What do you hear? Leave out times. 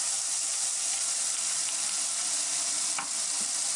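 Kitchen faucet running water steadily into a plugged stainless steel sink, filling the basin to pressure-test a newly fitted strainer basket for leaks.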